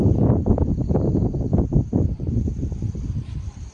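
Wind buffeting the microphone in irregular gusts, easing after about three seconds, with a faint steady high insect trill behind.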